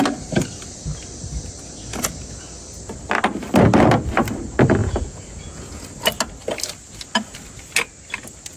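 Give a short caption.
Ratchet and socket working the small nuts of a throttle cable bracket in an engine bay: scattered clicks and metallic clinks at an irregular pace, with a few louder clatters of tool on metal.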